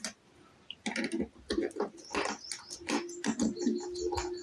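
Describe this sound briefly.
Scattered small clicks, taps and light scrapes of hands working wire and a small metal tool on the terminal screws of a plastic switch-board box, as a wire is fastened to a socket terminal.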